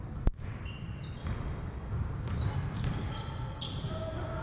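Basketball game on a hardwood court: sneakers squeak in many short, high chirps, and one sharp ball bounce about half a second in is the loudest sound, over the low din of a large gym.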